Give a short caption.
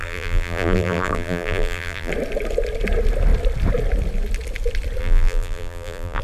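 Underwater sound picked up by a submerged camera: water gurgling and bubbling, with a low rumble and wavering tones.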